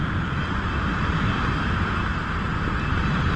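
Steady wind rushing over a GoPro's microphone as the skydiver hangs in the harness under an open parachute, a continuous low rumble with a hiss above it.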